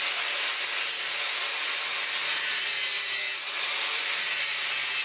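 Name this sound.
angle grinder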